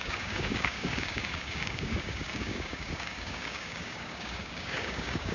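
Wind buffeting the microphone of a phone mounted on a moving bike: a steady low rumble that rises and falls in gusts.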